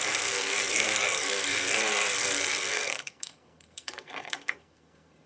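Tru-Knit circular sock machine being hand-cranked, knitting rounds of waste yarn after the toe. It runs steadily, stops abruptly about three seconds in, and a few light clicks of handling follow.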